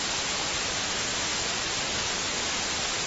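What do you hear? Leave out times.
Loud, steady static hiss like white noise, brightest in the high range, with no other sound standing out.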